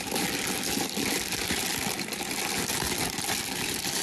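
Packing tape being peeled and pulled off a large hollow plastic toy dinosaur, a steady rustling and scraping with a sharp click about three seconds in.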